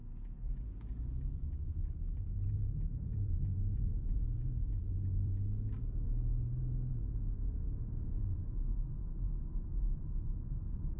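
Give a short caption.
BMW X3 M40i's turbocharged 3.0-litre inline-six engine and exhaust pulling through a winding road, its note rising and falling with the throttle.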